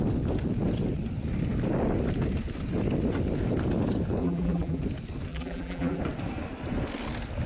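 Heavy wind buffeting the microphone of a camera carried on a moving bicycle: a loud continuous rush weighted to the low end, easing slightly about five seconds in.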